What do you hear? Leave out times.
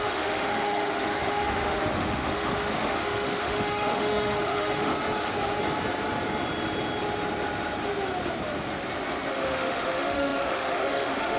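Tracked launch-and-recovery tractor of an RNLI Shannon-class lifeboat, running as it drives across the beach carrying the boat.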